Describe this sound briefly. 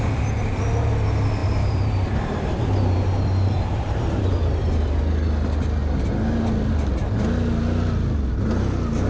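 Can-Am ATV's V-twin engine being ridden hard, revving up and dropping back again and again as the rider accelerates and eases off.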